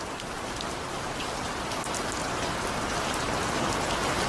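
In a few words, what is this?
hiss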